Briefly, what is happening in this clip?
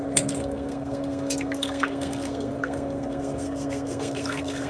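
A steady low hum runs throughout, with faint clicks scattered over it.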